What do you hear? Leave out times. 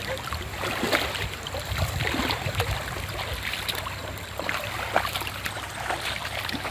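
Shallow river water splashing and trickling as people wade through it and jab sticks into it, with many small irregular splashes.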